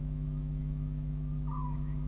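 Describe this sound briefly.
An unseen animal calling.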